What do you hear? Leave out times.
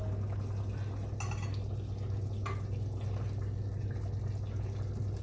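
Serving spoon scraping and clinking against a clay pot and a ceramic bowl as thick chicken curry is ladled out. There are a few faint clinks over a steady low hum.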